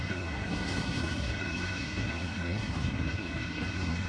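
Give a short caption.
Double-stack intermodal freight cars rolling past on steel wheels, a loud low rumble, with the grade crossing's warning bell ringing steadily throughout.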